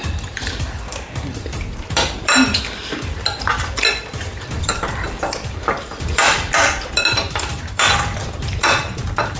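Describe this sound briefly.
Spoons and forks clinking, knocking and scraping against bowls and plates as several people eat quickly, in an irregular run of sharp clicks, with a few short murmurs between them.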